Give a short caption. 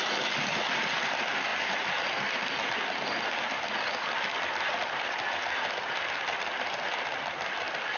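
Model trains running on the layout track: a rumble of wheels with fast clicking over the rail joints.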